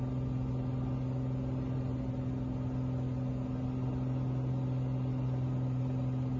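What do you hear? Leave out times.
Piper Turbo Arrow IV's turbocharged six-cylinder Continental engine and propeller running loud and steady, heard from inside the cockpit on the runway.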